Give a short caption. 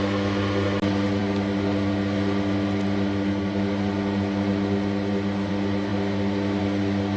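A steady mechanical hum made of several even tones, with no rhythm or pitch change.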